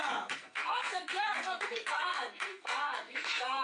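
Several children's high voices in short, arching calls one after another, with sharp hand claps scattered among them.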